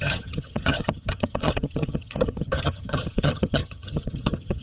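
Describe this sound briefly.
Underwater recording.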